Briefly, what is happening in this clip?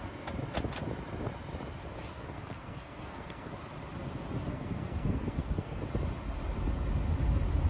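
Cabin noise of a 2012 Toyota Prius Plug-in pulling away from a stop.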